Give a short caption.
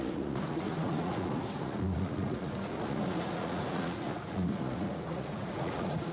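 Wind and waves rushing against a catamaran under way in rough water, with wind buffeting the microphone and the boat's engine humming low underneath.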